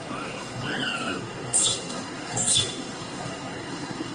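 Baby long-tailed macaque crying for its mother: three soft, arched coo calls in the first second and a half, then two louder, shrill, falling squeals.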